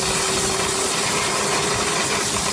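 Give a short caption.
CNC oxy-fuel cutting torch hissing steadily as its jet cuts through thick steel plate.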